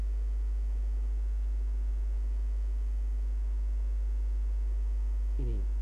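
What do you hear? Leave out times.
Steady, loud low electrical hum, of the mains-hum kind, unbroken for the whole stretch with nothing else over it.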